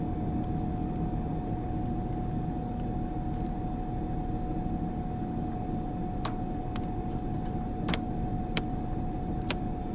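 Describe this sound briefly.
Steady hum and hiss inside a stopped car.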